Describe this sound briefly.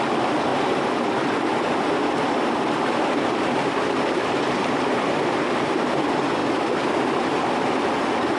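Shallow river water running steadily over rocks, an even rushing noise that holds without a break.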